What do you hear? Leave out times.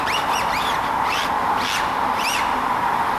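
Applicator pad rubbing tyre dressing into a rubber tyre sidewall.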